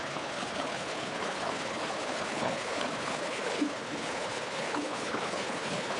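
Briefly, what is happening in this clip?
Shallow, fast-flowing river rushing steadily over rocks and stone shelves, with a couple of brief, light knocks.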